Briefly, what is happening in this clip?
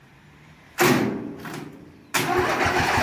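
Briggs & Stratton Intek lawn-tractor engine being started.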